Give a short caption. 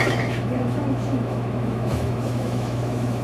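Plastic clicks and a short clatter as a clear plastic cup is handled under a Bunn frozen-drink slush dispenser and its tap handle is worked to pour blue slush.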